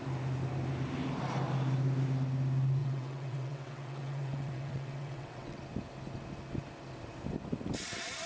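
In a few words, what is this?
jet engine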